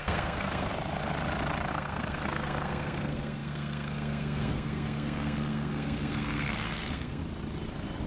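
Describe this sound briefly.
Helicopter rotor blades beating and turbine engine running close by, a loud steady low hum with a fast rotor pulse.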